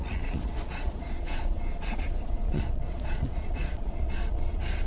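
An elderly Shih Tzu panting hard in a steady rhythm, worked up and overheated, over the low steady rumble of a moving car.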